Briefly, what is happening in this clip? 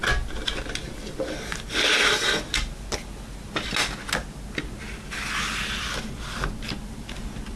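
Handling of a CD's paper booklet and plastic jewel case: short paper rustles and sliding, with scattered sharp clicks of plastic.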